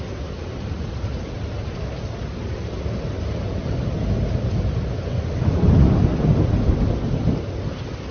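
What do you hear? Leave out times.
Steady rain with thunder rolling through it.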